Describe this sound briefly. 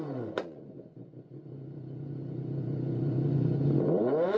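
Yamaha MT-09 Tracer's 847 cc three-cylinder engine idling and being blipped, each rev rising and falling quickly.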